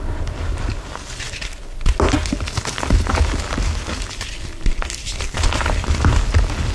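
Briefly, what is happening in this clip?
Reformed gym chalk blocks being broken and crumbled by hand in a tray of loose chalk powder: crunching and sifting, with a few sharp snaps as pieces break.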